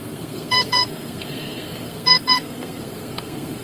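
Electric glider's speed controller beeping through its brushless motor in programming mode: two pairs of short double beeps about a second and a half apart, as it steps through its settings with the throttle held at full, here to switch on the motor brake.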